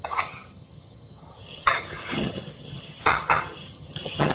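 A metal spoon clinking lightly against a cup and a glass mixing bowl as rice flour is spooned in, a few separate light clinks spread over several seconds.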